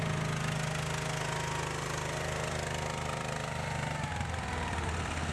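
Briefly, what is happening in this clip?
Case 444 garden tractor engine running steadily.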